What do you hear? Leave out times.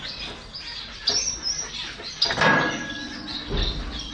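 Society finches (Bengalese finches) chirping and calling.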